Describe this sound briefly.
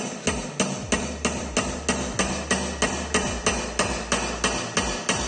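Ball-peen hammer striking a small steel key into a hole in an electric motor armature's worm-screw shaft clamped in a steel bench vise.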